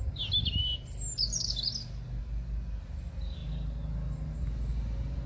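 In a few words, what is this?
bird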